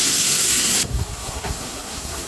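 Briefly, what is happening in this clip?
Marinated LA-style beef short ribs (galbi) sizzling over a charcoal fire, with a few sharp pops.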